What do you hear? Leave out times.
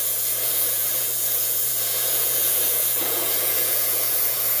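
Oxy-acetylene torch flame hissing steadily while brazing a copper line joint with 15% silver solder.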